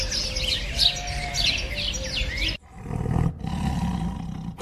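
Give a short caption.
A run of animal calls.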